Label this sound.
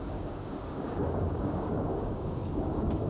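thunder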